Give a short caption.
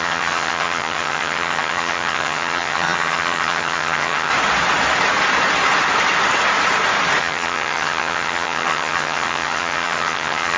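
Steady rain falling, drops pattering and splashing on a metal railing.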